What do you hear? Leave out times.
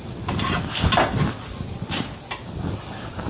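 Metal tongs clicking and scraping against a nonstick frying pan as a paratha is lifted and turned: scattered light clicks and knocks.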